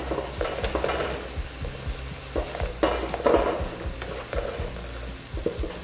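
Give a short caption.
Bacon-and-onion jam with brown sugar and balsamic vinegar sizzling in a frying pan while a slotted spatula stirs and scrapes through it in irregular strokes, simmering the last couple of minutes with the bacon added back.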